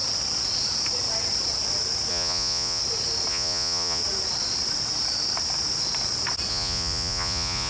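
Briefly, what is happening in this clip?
Steady high-pitched chorus of crickets in autumn woodland, running throughout with a slight pulse.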